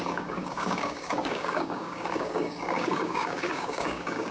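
A thin stream of water trickling from a plastic jug into a bowl of foamy detergent solution while a plastic stick stirs it, giving a wet, bubbly crackle of small irregular splashes.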